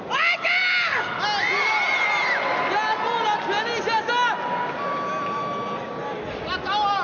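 Arena crowd with several spectators shouting high-pitched calls of encouragement, overlapping, in bursts about half a second in and again near the end.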